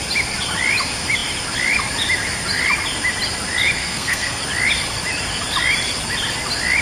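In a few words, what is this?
bird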